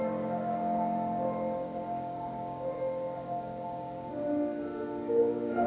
Anykščiai district municipality, Lithuania - Anykščių Koplyčia-Kamerinių Menų Centras
Anykščių Koplyčia-Kamerinių Menų Centras